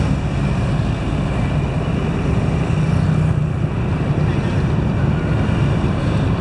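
Steady engine and road noise of a moving vehicle, heard from on board, with traffic around it.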